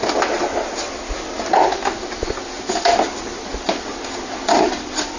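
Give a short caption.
Plastic blender jar and lid clicking and knocking as they are fitted onto the base.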